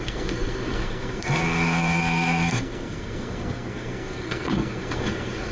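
Desoldering gun's vacuum pump running for just over a second, sucking molten solder off a joint: a steady hum that starts and stops suddenly, about one and a half seconds in. A single sharp click follows a few seconds later.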